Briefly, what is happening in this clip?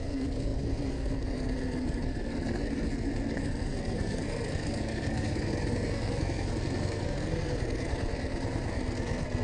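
Ural Tourist sidecar motorcycle's flat-twin engine running on the move, its pitch rising and falling with the throttle.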